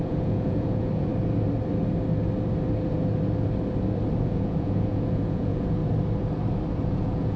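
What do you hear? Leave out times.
A car travelling at expressway speed: steady tyre and engine noise, with a steady whine running through it.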